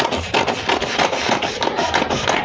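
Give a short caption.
Dressmaking scissors snipping through sheets of pattern paper.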